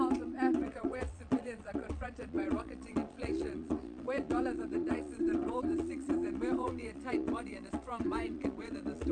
Mufakose, Harare, Zimbabwe - Blackheat jamming in Mufakosi...
We are sitting a long morning under a tree in a garden in Mufakosi township of Harare. You can hear the traffic of one of the main Through-roads just behind the garden-hedge. Blackheat DeShanti is jamming away with her band… children and neighbors drop buy and linger… “Deep in the Pulse of Africa…”